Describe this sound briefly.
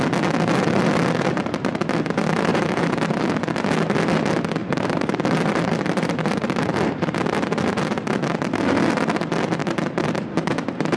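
A fireworks display in a dense, unbroken barrage: aerial shells bursting and ground-launched comets firing in quick succession, their bangs and crackle running together.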